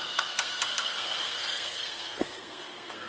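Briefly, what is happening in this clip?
Maxxair roof vent fan's electric motor: a short chirp from its control.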